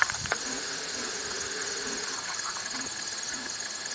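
Steady, high-pitched insect trilling in the grass, with a few soft clicks about half a second in.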